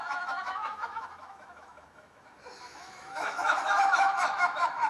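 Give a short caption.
A man laughing in three long, drawn-out bouts, each made of rapid pulses that slide down in pitch.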